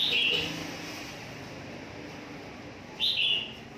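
A bird chirping twice, about three seconds apart: each chirp is short and high and drops in pitch. A faint low hum runs underneath.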